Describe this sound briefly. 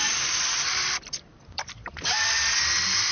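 Cordless drill-driver backing screws out of wooden formwork boards: several short bursts of the motor.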